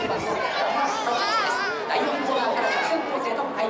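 Overlapping voices of a racecourse crowd, several people chattering and calling out at once.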